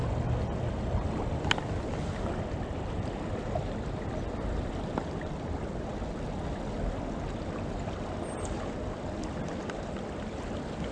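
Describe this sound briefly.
Creek water flowing steadily over shallow riffles, a continuous rushing sound.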